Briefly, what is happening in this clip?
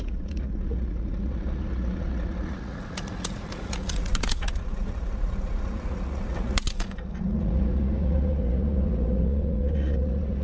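BMW car's engine running at a slow crawl while its tyre bears down on a laptop, with repeated sharp cracks and snaps as the laptop's case gives way.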